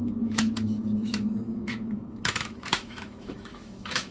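Plastic CD jewel cases clicking and clacking as they are handled and opened: a string of sharp separate clicks, two close together about two and a half seconds in and two more near the end, over a low steady hum that fades out about halfway.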